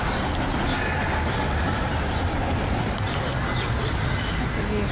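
Wind buffeting the microphone as a low rumble while walking along a city sidewalk, with footsteps and faint street noise underneath.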